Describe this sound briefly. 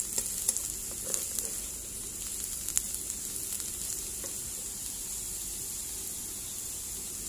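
Beetroot, carrot and onion strips sizzling as they fry in oil in a pan, with a spatula scraping and knocking against the pan now and then as they are stirred.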